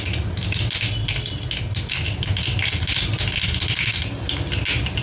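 Mustard seeds crackling in hot oil in a frying pan: irregular sharp pops, several a second, as the seeds start to splutter.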